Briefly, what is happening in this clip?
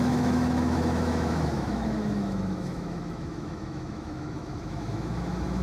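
New Holland T7.170 tractor's diesel engine running as the tractor is driven about.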